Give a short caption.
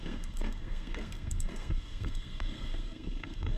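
Two-stroke 250 SX dirt bike engine under race load, its sound rising and falling with the throttle, with frequent sharp clattering knocks as the bike goes over rough ground.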